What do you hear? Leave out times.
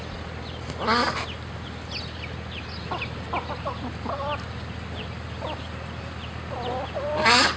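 Chickens clucking.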